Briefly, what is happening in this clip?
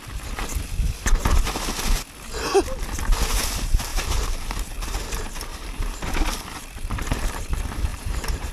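Mountain bike descending a bumpy dirt forest trail at speed: tyres rolling over dirt, roots and dry leaves.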